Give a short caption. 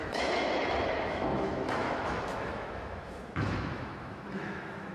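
A series of sharp thuds and knocks, about seven, irregularly spaced, each echoing in a large gym hall.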